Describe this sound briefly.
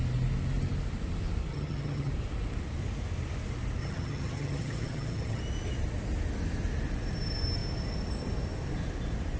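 Steady low road-and-traffic rumble heard from the open bed of a moving pickup truck, with city vehicles passing.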